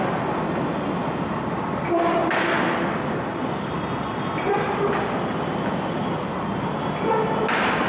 West End Colony, Vasant Enclave, Vasant Vihar, New Delhi, Delhi, India - 01 Rising concrete
Distant motorway construction.
Zoom H2n + Soundman OKM
10 January 2016, 07:34